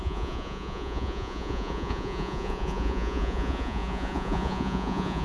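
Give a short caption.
JCB backhoe loader's diesel engine running under load as the machine pushes and levels soil with its front bucket.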